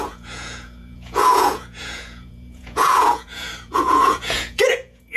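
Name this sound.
breathing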